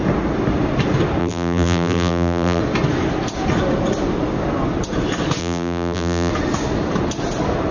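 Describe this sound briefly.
Car assembly-line floor.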